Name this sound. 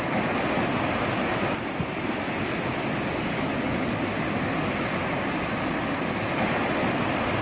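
ocean waves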